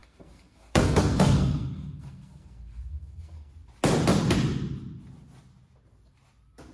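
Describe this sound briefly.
Open-hand palm strikes smacking a handheld focus pad in quick chain bursts of two or three hits.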